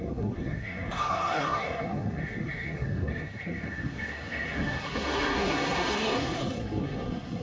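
Level-crossing KLD-4103 slow-ringing warning bells striking about twice a second while the crossing is closed. A train horn sounds briefly about a second in. From about four and a half seconds in, a louder rushing noise with a faint tone, like a train going by, rises over the bells.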